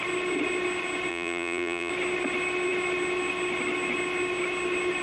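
Open space-to-ground radio channel: a steady hiss with faint hum tones. A low steady tone comes in about half a second in, and there are a few faint clicks.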